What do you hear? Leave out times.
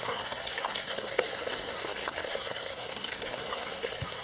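An underground stream trickling and splashing over rocks in a cave: a steady rush of water dotted with many small splashes.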